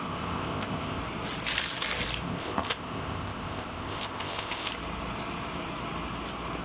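Plastic bag and foil takeaway tray rustling and crinkling in short bursts as a bread roll is handled and torn apart, with a sharp click about three seconds in, over a steady low hum.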